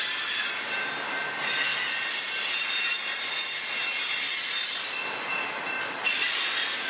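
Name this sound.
freight train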